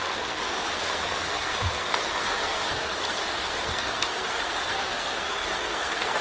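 Steady rushing of a shallow creek flowing.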